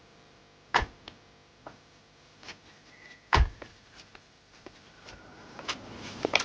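Two car doors shut, one about half a second in and a heavier one about three and a half seconds in, followed by a few fainter clicks and footsteps on the ground near the end.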